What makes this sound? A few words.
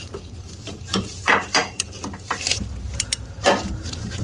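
metal tools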